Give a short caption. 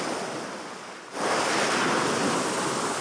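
Steady rushing noise like surf or wind, in two parts.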